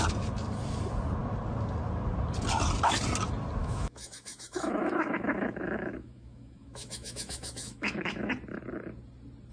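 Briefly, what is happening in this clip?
Steady road noise inside a moving car, with a few short sounds from a French bulldog.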